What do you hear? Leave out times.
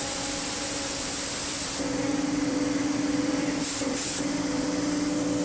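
Multicam MG205 CNC router running, its 15 HP spindle giving a steady whine.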